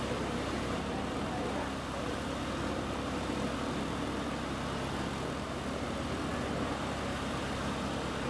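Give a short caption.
Light aircraft piston engine idling, a steady drone that holds one pitch throughout.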